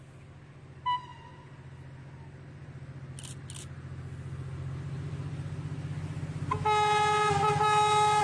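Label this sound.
freight train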